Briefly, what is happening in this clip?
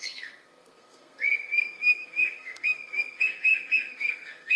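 Pet cockatiel chirping in quick repeated runs.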